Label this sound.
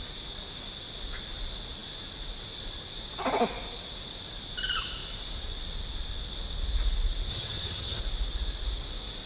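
mangabey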